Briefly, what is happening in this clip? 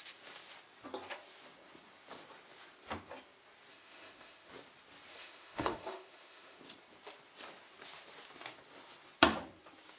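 Laundry being loaded by hand into a Samsung Ecobubble washing machine's stainless steel drum: fabric rustling, with irregular soft knocks as garments drop in and brush the drum.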